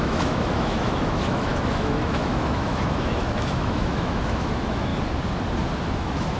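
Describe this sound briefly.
Busy outdoor walkway ambience: indistinct chatter of passers-by over a low rumble.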